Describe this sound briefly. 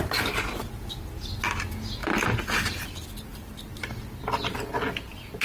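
Handling noises as a plastic-cased Launch CRP 429C handheld scan tool is set down in its cardboard box and its cable is picked up: a series of short knocks, rubs and rustles of card and plastic.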